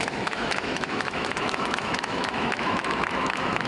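Audience applauding: a steady patter of many separate hand claps.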